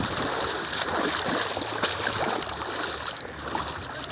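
Muddy water splashing and sloshing close to the microphone, with many small irregular splashes, as someone moves through a water-filled obstacle pit.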